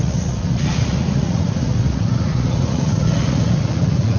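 Steady low background rumble with no distinct events standing out.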